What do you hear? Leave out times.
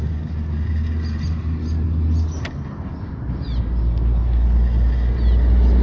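Steady low rumble. It dips briefly.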